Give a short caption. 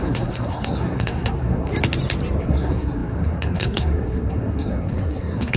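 Wood fire crackling in a fire pit, giving irregular sharp pops and snaps, one much louder than the rest late on. Faint high bird chirps sound over a low steady rumble.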